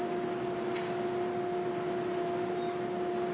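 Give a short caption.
Speed Queen 125 lb washer-extractor running its wash cycle, the drum tumbling a load of heavy mats over a steady motor hum.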